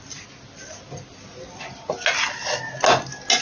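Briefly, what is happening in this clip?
A spoon stirring chopped and grated vegetables in a bowl.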